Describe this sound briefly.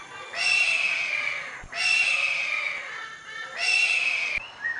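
A run of bird calls that changes type several times. It opens with harsh squawks from blue-and-yellow macaws.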